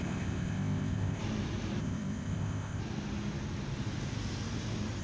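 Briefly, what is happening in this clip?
Steady engine and road noise of a vehicle driving through city traffic, heard from on board, with a constant low engine hum.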